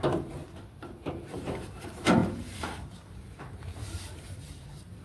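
Hard plastic knocks and clicks as a washing machine's drain pump assembly and its wiring connector are handled, the loudest knock about two seconds in.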